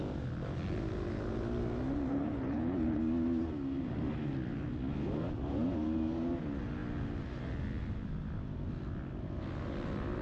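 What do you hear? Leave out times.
Motocross bike engine revving hard on the throttle, its pitch climbing and dropping again and again as the rider accelerates, shifts and backs off.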